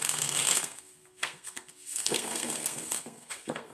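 A deck of cards shuffled by hand: rustling, flicking bursts as the cards slide and slap together. The first burst is loudest and fills the first second. A second, longer burst runs from about one and a half seconds in until shortly before the end.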